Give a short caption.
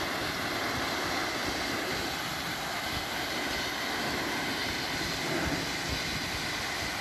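Dustless Blasting wet abrasive blaster nozzle spraying a stream of compressed air, water and abrasive against rusted steel, stripping it to bare metal: a loud, steady hiss that does not let up.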